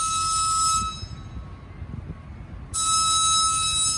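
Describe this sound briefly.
A single-note train horn sounding the grade-crossing signal: long, long, short, long. It comes from the leading rear car of a passenger train backing slowly over the crossing, with the train's low rumble underneath.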